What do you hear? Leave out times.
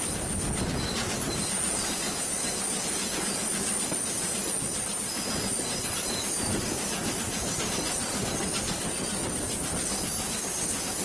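Steam-hauled excursion train's carriage wheels clattering over the rail joints, loud and steady, with high-pitched wheel squeal coming and going.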